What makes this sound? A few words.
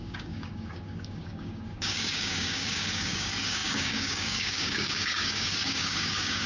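water tap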